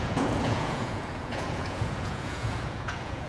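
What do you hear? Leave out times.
Ice hockey play in an arena.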